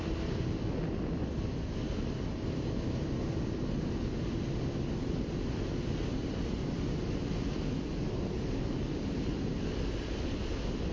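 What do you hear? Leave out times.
Wind rushing over the microphone on a sport motorcycle riding at highway speed, the engine's steady note faintly underneath and rising briefly a couple of times.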